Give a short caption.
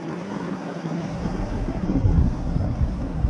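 Sea surf washing and breaking over a rocky shoreline, with wind on the microphone.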